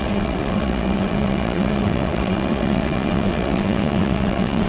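Steady background hum and hiss of room noise, with one even low tone, picked up by a phone microphone between speech.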